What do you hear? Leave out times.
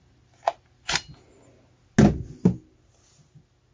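Knocks and thuds of a Parkside Performance PABSP 20-Li B2 cordless drill's plastic body being handled and set down on a tabletop: scattered knocks.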